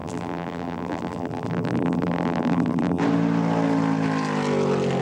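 Stock car's V8 engine running, growing louder about two seconds in, with its pitch dropping near the end.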